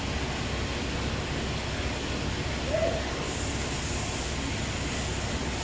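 Steady low mechanical hum with hiss, the background noise of a workshop, with one brief faint chirp a little past halfway.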